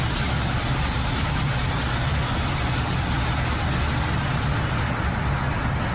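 Steady low rumble with an even hiss over it, unchanging throughout: a continuous machine-like ambient drone.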